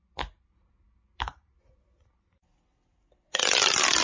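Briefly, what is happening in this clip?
A foil crisp packet crinkling as it is crushed in the hand.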